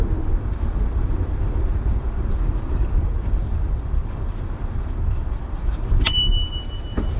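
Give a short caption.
Bicycle rolling along a gravel canal path, a steady low rumble of tyres and riding noise.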